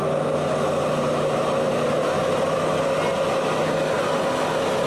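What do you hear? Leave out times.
Pickup truck engine held at high, steady revs under load while pulling a weight sled in a street-class truck pull.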